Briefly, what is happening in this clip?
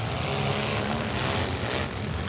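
Several demolition-derby minivan engines revving hard at once, their overlapping pitches rising and falling as the vans push and ram each other.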